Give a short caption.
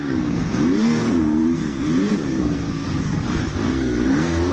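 Motocross bike engine heard from on the bike, revving hard and easing off over and over as the rider works the throttle around the track, its pitch wavering up and down, with brief drops in a few places.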